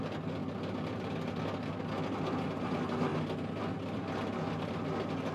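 Pillar drill running steadily, its 5.5 mm twist drill cutting into a steel block.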